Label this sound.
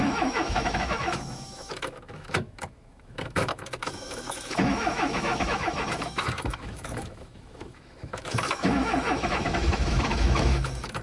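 car starter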